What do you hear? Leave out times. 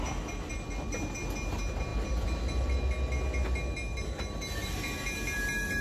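Freight train tank cars rolling past on the rails: a deep rumble with wheels clicking over the rail joints and a few brief wheel squeals.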